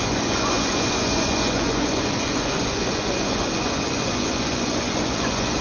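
Steady whooshing machine hum with a faint high whine that fades about five seconds in: a Ricoh G5 UV flatbed printer running, its print carriage moving over the bed, amid room noise.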